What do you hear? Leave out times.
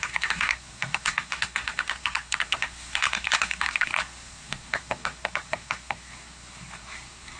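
Typing on a Keychron Q1 Max mechanical keyboard with red linear switches. Rapid runs of key clicks come in bursts with short pauses.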